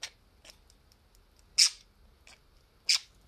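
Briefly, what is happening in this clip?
Budgerigars in a cage: a few faint ticks as a bird nibbles at the greens, two short harsh squawks.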